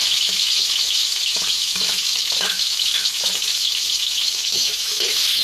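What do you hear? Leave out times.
Sliced shallots and green chillies sizzling in hot oil in a large metal wok, a steady hiss, with short scrapes and taps of a metal spoon against the pan as they are stirred.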